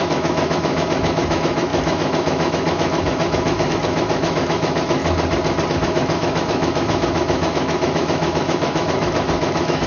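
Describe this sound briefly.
CNY E900 portable embroidery machine running a design, its needle stitching in a fast, steady, unbroken rhythm as the embroidery unit moves the hoop.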